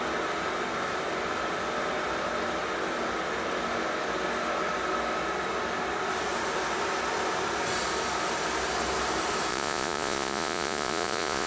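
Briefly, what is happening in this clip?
Steady hum of running machinery, with several steady tones in it. Stretches of hiss come and go on top.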